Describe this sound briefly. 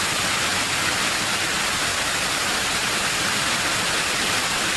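Fountain spray falling and splashing steadily into a stone basin, a constant rushing hiss of water.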